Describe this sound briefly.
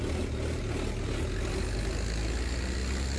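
Tractor diesel engine running steadily.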